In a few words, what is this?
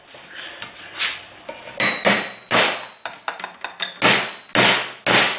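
hammer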